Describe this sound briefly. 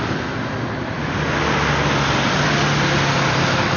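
Road traffic noise.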